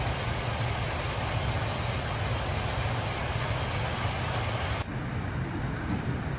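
Steady low engine rumble of an idling coach bus, under a faint outdoor hiss. The sound breaks off for an instant about four and a half seconds in, then carries on.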